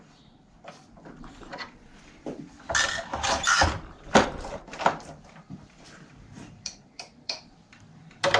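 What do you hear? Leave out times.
Irregular metallic clicks and knocks from hand tools working a bicycle's rear axle nuts and chain tensioner as the chain is tightened.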